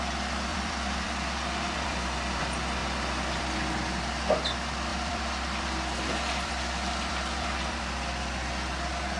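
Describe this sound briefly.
Komatsu PC78 compact excavator's diesel engine running steadily under hydraulic work while a bucket of crushed stone is tipped out.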